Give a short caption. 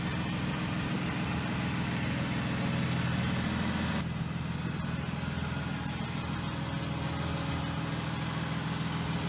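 Cummins diesel engine of a Freightliner M2 dump truck idling steadily.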